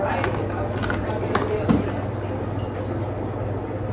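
A few faint knocks and taps, about half a second to two seconds in, as a plastic bucket holding a hand-casting mould is tipped and handled over a plastic bowl, over a steady low hum.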